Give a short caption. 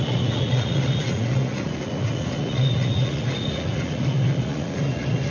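Steady low rumble of a train carrying rails and track machines as it crosses a steel truss railway bridge.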